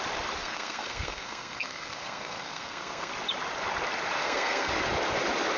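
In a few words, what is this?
waves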